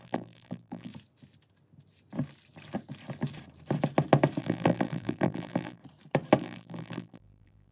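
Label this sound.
food mixing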